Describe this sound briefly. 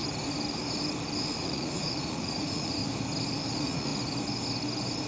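Night insects chirping in a steady, high, shimmering chorus.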